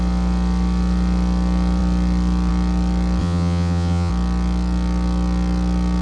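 Steady electrical mains hum with a buzzy edge, holding one unchanging pitch with no other sound over it.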